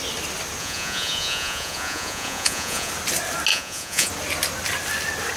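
Hand preparation of green beans and fish: a few sharp snaps and clicks, the loudest about three seconds in, over faint bird chirps.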